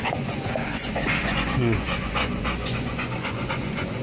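A hunting dog panting close to the microphone, with short, irregular breaths.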